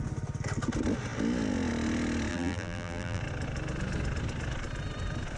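Enduro dirt bike engine running under way, close to the microphone, the throttle rising and falling as it rides along.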